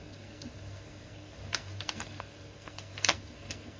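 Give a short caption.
Irregular clicks, taps and rattles of hard plastic parts of a small portable inverter generator being handled.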